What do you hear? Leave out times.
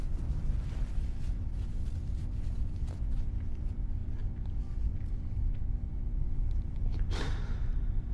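A man weeping close to a microphone: scattered sniffs and sharp breaths.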